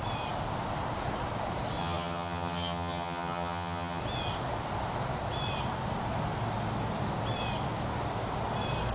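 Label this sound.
bird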